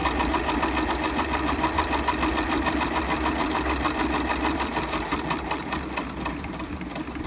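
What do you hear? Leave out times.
A 1902 Singer 27-4 Sphinx treadle sewing machine stitching through two layers of denim: a fast, even clatter from the needle and vibrating-shuttle mechanism.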